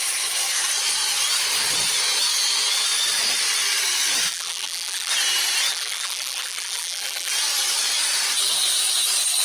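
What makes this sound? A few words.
angle grinder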